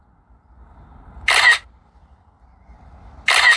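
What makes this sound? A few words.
camera shutter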